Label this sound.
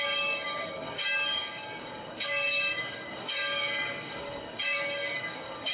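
locomotive bell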